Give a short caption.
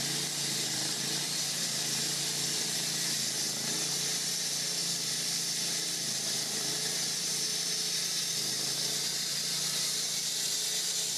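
Multiquip SP2 20 hp self-propelled concrete saw running steadily while its 356 mm diamond green-concrete blade cuts a 60 mm deep joint in two-day-old concrete. Its engine drones evenly under a loud, high hiss from the blade in the slab.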